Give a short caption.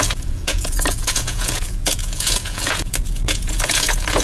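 Dyed gym chalk blocks being crushed and crumbled by hand: a dense, continuous run of dry crunches and crackles, played sped up.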